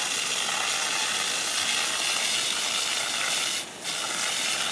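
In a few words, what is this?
fire engine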